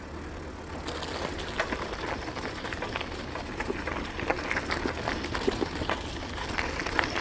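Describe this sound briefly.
Bicycle riding over a rough road.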